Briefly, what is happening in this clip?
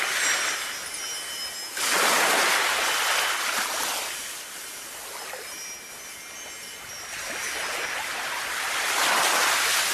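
Sea waves washing in and out in slow swells, with wind chimes ringing over them.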